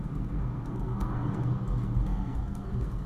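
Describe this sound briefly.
Computer keyboard typing: an irregular run of light key clicks.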